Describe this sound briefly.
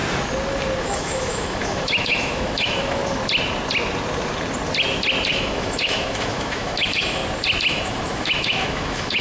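A small bird giving sharp, dry clicking calls in quick irregular runs, like someone typing on a manual typewriter.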